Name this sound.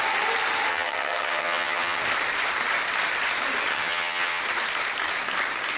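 audience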